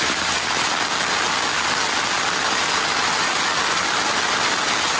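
Heavy rain falling as a steady hiss over the low, even hum of a vehicle's engine.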